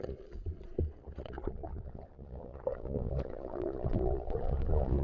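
Muffled underwater sound picked up by a submerged camera: a low rumble of water with scattered clicks and knocks, and a faint wavering hum.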